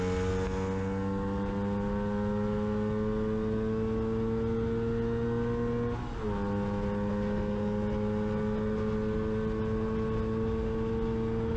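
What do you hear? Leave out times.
Lambretta GP125 scooter's two-stroke single-cylinder engine at full throttle.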